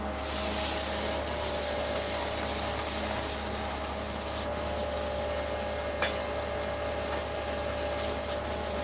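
High-pressure water spray from a pressure-washer wand hissing against the pavement over a steady machine hum. There is one brief sharp tick about six seconds in.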